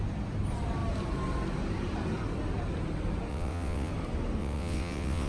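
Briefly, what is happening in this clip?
Steady low background rumble.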